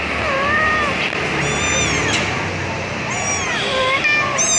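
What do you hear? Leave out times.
A cat meowing repeatedly: about five high calls, each rising and falling in pitch.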